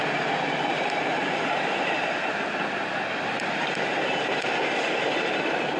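Metra stainless-steel bi-level gallery coaches rolling past close by as the train pulls out of the station, a steady rumble of wheels on rail with a few sharp clicks at irregular moments.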